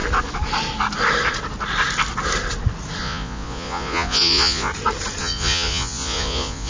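Dog panting hard in quick, uneven breaths, with footsteps and rustling on dry, leaf-strewn ground.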